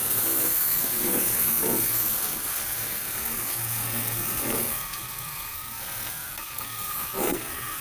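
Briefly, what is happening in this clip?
Motorcycle ridden slowly over cobblestones, heard from a helmet-mounted camera: the engine running under a steady rush of wind noise.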